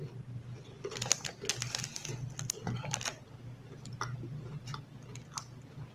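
A person chewing chocolate with the mouth closed: quiet wet mouth clicks and crackles, busiest from about a half to three seconds in, then only an occasional click. A faint steady low hum lies underneath.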